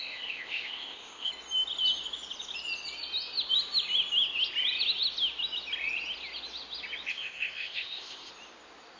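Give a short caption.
Several songbirds singing at once: overlapping rapid trills and chirping phrases, going on and off all through.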